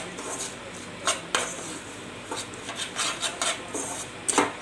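Metal slotted spoon scraping around a nonstick saucepan, stirring lumpy sugar as it melts down to syrup without water, with several sharp clinks of the spoon against the pan.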